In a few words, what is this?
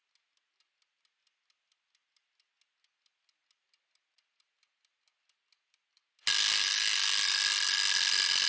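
kitchen timer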